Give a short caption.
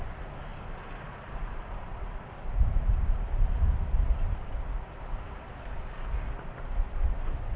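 Gusty wind rumbling on the microphone, rising and falling irregularly, with scattered light clicks and knocks from hand work at the IBC tank's outlet fitting and one sharper knock late on.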